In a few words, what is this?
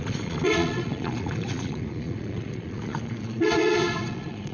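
vehicle horn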